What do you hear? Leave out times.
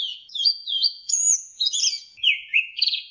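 Orange-headed thrush (anis merah, punglor) singing non-stop in the 'teler' style: an unbroken run of short, high phrases, each a rapid string of repeated notes, jumping from pitch to pitch with hardly a pause.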